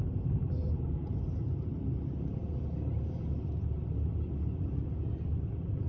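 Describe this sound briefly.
Low, steady rumble of a car moving slowly in traffic, heard from inside the cabin.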